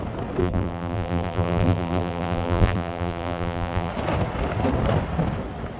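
Moving double-decker tour bus: steady engine and road rumble, with wind buffeting the microphone in irregular low gusts.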